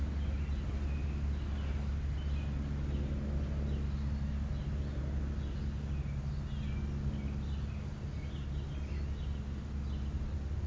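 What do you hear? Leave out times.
Birds chirping in short scattered notes over a steady low hum.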